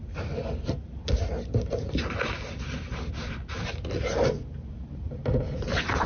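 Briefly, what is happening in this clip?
A sheet of sticker label paper rustling and rubbing against a planner page as hands position it and press it flat.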